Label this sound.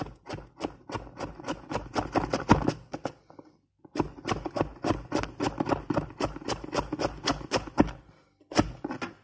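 knife chopping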